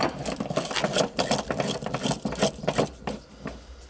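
LPG pump nozzle being screwed onto a car's autogas filler adapter: a busy run of irregular metallic clicks and rattles that dies away about three and a half seconds in.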